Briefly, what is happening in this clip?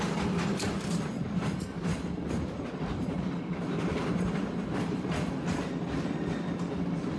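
San Francisco cable car running along its track: a steady low hum with scattered clicks and clacks.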